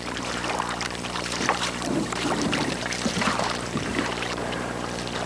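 Canoe paddle working in flat water during draw strokes, with irregular splashes, drips and gurgles, over a steady low hum in the soundtrack.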